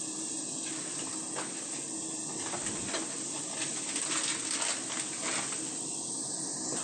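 Water heating to a boil in an aluminium pot on a stove, a steady hiss with a short run of small pops and ticks about halfway through.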